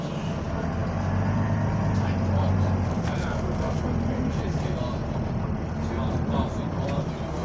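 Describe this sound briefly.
Double-decker bus running on the road.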